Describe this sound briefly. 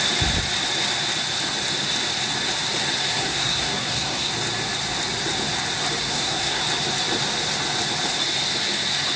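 Vertical band sawmill running, its blade ripping lengthwise through a long squared timber beam.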